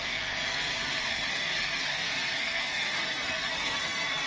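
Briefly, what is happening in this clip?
Sawmill saw machine running steadily: a constant whine over a noisy hum, with no break or change.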